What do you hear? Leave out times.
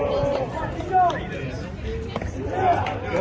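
Voices of people talking and calling out at a baseball game, overlapping throughout.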